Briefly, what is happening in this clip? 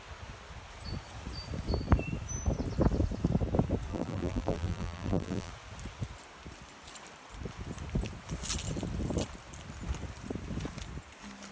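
Footsteps crunching and sliding on loose rock scree while walking down a steep slope, uneven and irregular, with wind rumbling on the microphone.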